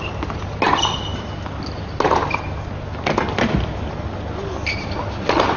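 A tennis rally: a ball struck back and forth by rackets, a sharp pop every second or so with a quicker pair about halfway through, and short shoe squeaks on the court between the hits.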